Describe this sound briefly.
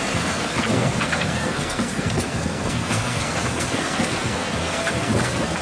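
Wind rushing and buffeting the microphone in a steady, loud noise, with choppy lake water splashing.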